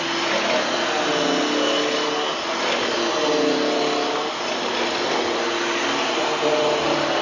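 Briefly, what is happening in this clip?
Hushtone upright vacuum cleaner running on its low power setting over olefin carpet.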